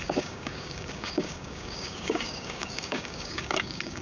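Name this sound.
cricket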